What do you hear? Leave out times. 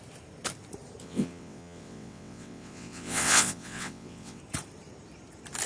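Intermittent rustling and scraping as loose soil is worked and pressed by hand around newly planted pineapple crowns, in short swishes with a few small clicks.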